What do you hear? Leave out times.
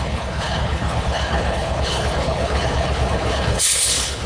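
EMD SD38-3 diesel road switcher running under load as it pulls covered hopper cars along the track, a steady low pulsing engine throb.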